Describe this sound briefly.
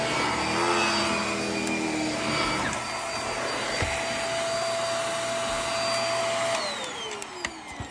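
Hart cordless stick vacuum running on carpet with a steady high motor whine.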